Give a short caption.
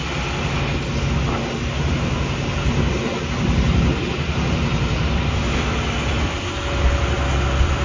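A fishing boat's engine running with a steady low drone.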